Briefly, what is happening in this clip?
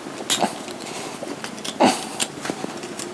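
Sharp, irregular metallic clicks and light scrapes of a screwdriver and fingers working a flush-mounted wall socket insert and its metal mounting frame, freeing it from plaster that is in the way.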